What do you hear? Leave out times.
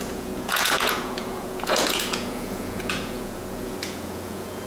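Small 3D-printer parts being handled on a workbench.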